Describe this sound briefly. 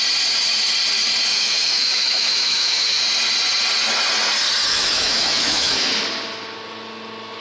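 High-pressure waterjet cutting a steel square tube: a loud, steady, high hiss of the jet through the steel.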